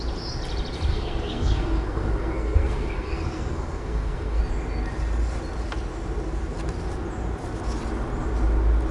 park window - saturday, siren, swifts
Maribor, Slovenia, 7 June 2014, 12:00